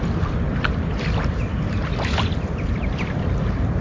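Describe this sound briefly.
Small ripples of a calm sea lapping at a sandy shoreline: irregular little splashes and trickles over a steady low rumble.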